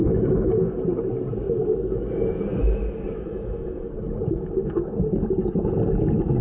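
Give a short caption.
Underwater recording of a scuba diver breathing through a regulator.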